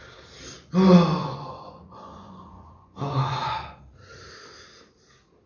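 A man sighing and gasping: two short voiced exhalations, the louder about half a second in and another about two and a half seconds in, with noisy breaths between them.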